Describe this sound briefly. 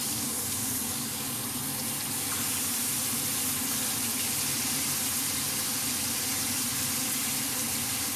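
Chopped garlic and onion frying in oil in a wide aluminium pan.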